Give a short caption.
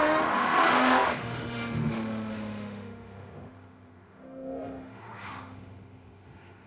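Race cars on a road course going past one after another, each engine swelling loud as it passes and fading away, its note rising and falling with the throttle.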